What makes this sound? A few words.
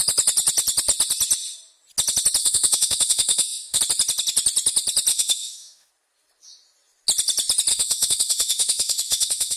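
songbird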